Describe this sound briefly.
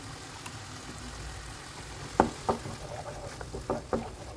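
Wooden spatula stirring and scraping a thick spice paste frying in a non-stick wok, with a steady soft sizzle.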